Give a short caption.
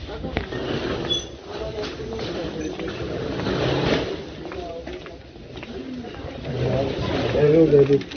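Indistinct voices of passers-by and vendors in a busy underground pedestrian passage, over a low crowd din.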